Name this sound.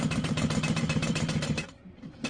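sewing machine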